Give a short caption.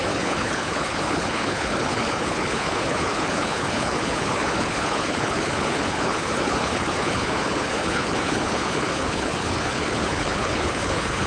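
Steady rain falling, an even hiss that neither swells nor breaks.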